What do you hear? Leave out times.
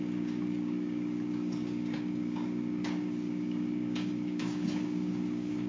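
Steady electrical mains hum, with faint irregular clicks and taps as power cords and a plug are handled.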